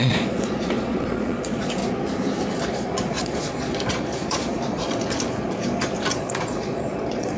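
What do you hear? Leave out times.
Handling noise from an opened wireless speaker's enclosure being moved and fitted on a workbench: scattered light clicks and knocks.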